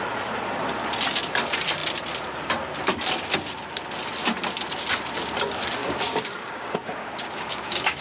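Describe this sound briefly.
Heavy-duty 50-ton rotator wrecker's diesel engine running steadily.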